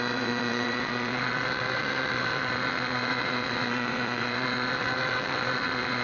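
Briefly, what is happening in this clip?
Electric motor and propeller of a HobbyZone Champ RC plane running steadily in flight, heard from a keychain camera on the plane.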